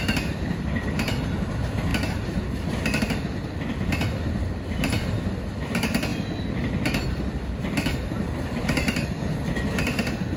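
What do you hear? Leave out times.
Double-stack intermodal freight cars rolling past.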